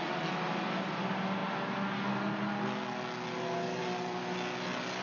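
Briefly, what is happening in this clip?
A pack of compact stock cars racing, several engines running at once. Their pitches shift slightly up and down as the cars circle the track.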